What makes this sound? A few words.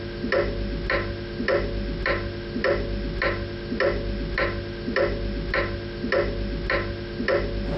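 wall clock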